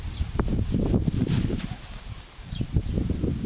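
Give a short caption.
Wind gusting across the microphone.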